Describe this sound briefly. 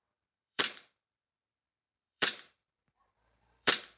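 WE Glock 18C Gen 4 gas blowback airsoft pistol firing five single shots on semi-automatic, each a short sharp crack.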